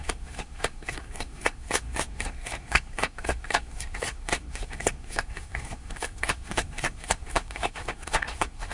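A tarot deck being shuffled by hand: a steady run of quick, crisp card clicks, several a second.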